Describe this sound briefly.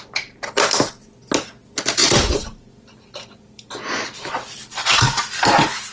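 Cardboard box being opened by hand: scattered taps, scrapes and tearing of the cardboard flaps and seal.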